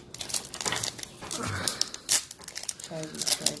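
Foil trading-card booster pack wrapper crinkling and tearing as it is ripped open by hand, a run of many short sharp crackles.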